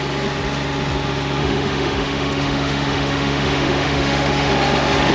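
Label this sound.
ride-on mower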